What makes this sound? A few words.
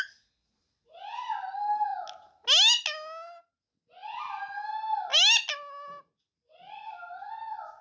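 parakeet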